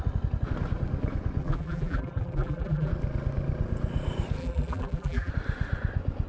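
Royal Enfield Hunter 350's single-cylinder four-stroke engine running as the motorcycle rides along, its exhaust beating in a steady, even pulse.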